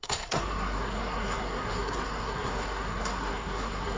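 Two sharp clicks, then a Jeep Wrangler's engine idling with a steady, even hum.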